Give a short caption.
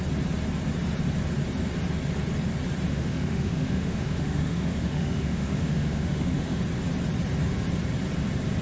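Air conditioner running: a steady low rumble that does not change.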